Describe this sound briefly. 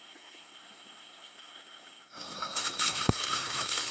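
Chipping hammer knocking slag off a fresh stick weld around a steel pipe nipple, in bursts of rapid metallic taps with short pauses between.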